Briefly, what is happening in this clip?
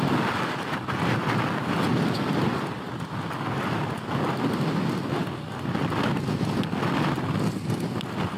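Wind buffeting the microphone of a phone filmed from a moving road bike riding in a group.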